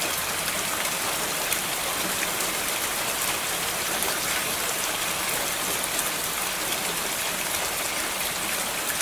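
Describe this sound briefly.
Steady rain falling on a roof: an even hiss with a dense patter of drops that does not change.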